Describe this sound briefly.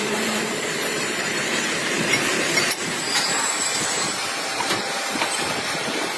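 Machine-shop noise: metal-working lathes and machinery running steadily, with occasional sharp metal clanks and knocks as steel tubes are handled.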